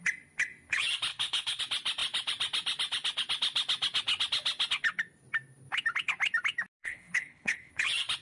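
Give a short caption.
Yellow-vented bulbul (trucukan) singing.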